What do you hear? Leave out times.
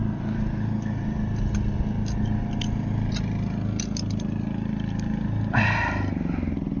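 An engine running steadily with a low, slightly pulsing hum.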